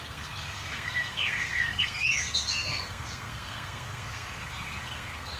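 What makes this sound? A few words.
songbird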